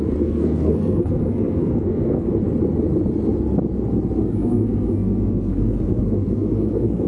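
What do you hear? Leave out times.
Steady low rumble of a moving vehicle's engine mixed with wind buffeting the microphone, unbroken throughout.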